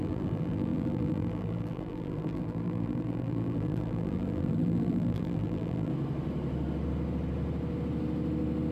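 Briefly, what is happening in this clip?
Mercedes OM457 hLA six-cylinder diesel of a Setra S417 UL bus heard from inside the passenger cabin, pulling under load with the revs climbing and stepping down as the automatic gearbox changes gear.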